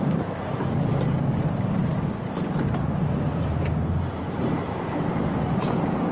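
Steady city street traffic noise, with a low engine hum from a passing vehicle swelling about two and a half seconds in.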